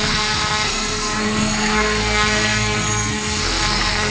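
Small brushless electric motor spinning an air propeller on a model airboat, running steadily with a buzzing whine at an even pitch.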